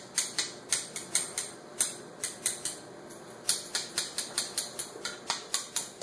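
Quick light clicks, about four a second with a short pause partway through, from a small hot sauce bottle being shaken upside down over a spoon to get a thick sauce out.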